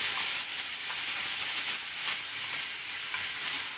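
Wet ground coriander and green chilli paste sizzling in hot sesame and coconut oil as it goes into a frying pan, a steady loud hiss with a few light scrapes of a wooden spatula.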